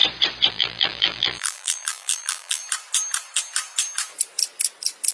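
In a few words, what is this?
ticking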